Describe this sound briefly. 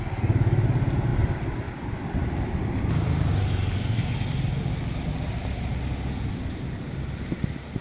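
Passing motor traffic on a flooded road, a motorcycle among it, mixed with wind buffeting the microphone in uneven low rumbles.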